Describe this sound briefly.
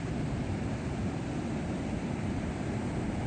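Ocean surf washing up a sandy beach, a steady rush of waves with wind buffeting the microphone.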